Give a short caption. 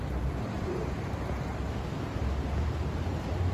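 Heavy rain and fast-flowing muddy floodwater of a flash flood, a steady, even rushing hiss.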